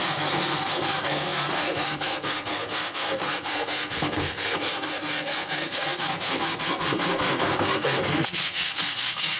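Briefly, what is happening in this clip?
Steel card scraper pushed in repeated rasping strokes across the old painted wood of a tool chest.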